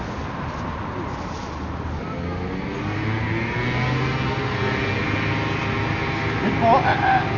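A motor vehicle engine running steadily nearby, its hum growing louder from about two and a half seconds in. Near the end, brief voices call out over it.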